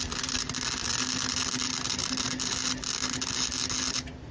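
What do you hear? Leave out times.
Flux-core wire welder arc crackling steadily while laying a weld on the chipper shredder's broken branch chute, with a steady hum underneath.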